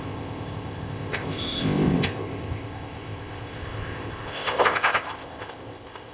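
A Vijay Villiers MK12 single-cylinder engine running with a steady low hum. About four seconds in comes a quick run of sharp knocks that slow and fade as the engine dies.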